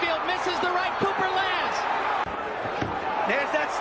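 Boxing broadcast sound: arena crowd noise with shouting voices and a few dull thuds, with a brief dropout about halfway through.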